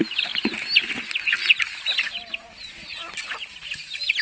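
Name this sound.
chicken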